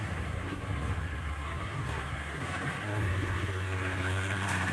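A motor vehicle engine idling nearby in a steady low hum, its pitch stepping up about three seconds in, over a hiss of street noise.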